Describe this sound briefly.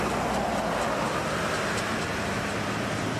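Mercedes-Benz diesel coach pulling away: a steady low engine drone with tyre and road noise.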